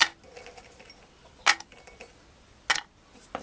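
Oreo cookies dropped one at a time into a blender jar, each landing with a sharp click, four in all, spaced a second or so apart.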